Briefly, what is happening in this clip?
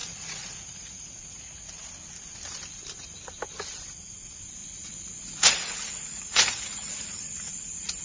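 Night insects, a steady high-pitched chirring chorus, with a scatter of sharp clicks and knocks.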